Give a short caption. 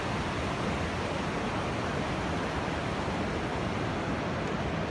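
Ocean surf breaking on a beach: a steady, even wash of noise.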